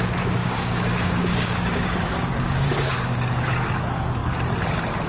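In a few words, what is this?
boat engine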